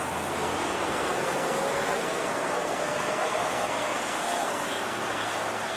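Steady noise of a running motor vehicle, with a faint engine tone slowly rising in pitch.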